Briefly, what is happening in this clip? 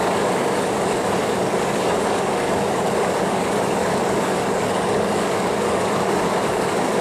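A 1938 Austin 10's four-cylinder sidevalve engine running steadily at cruising speed, under loud, even road and wind noise.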